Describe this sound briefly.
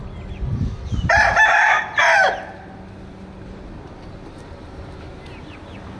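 Rooster crowing.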